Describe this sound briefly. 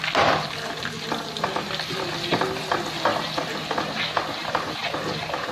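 Ground fennel and fenugreek powder frying in hot mustard oil in a non-stick kadhai, crackling and sizzling as it is stirred with a silicone spatula.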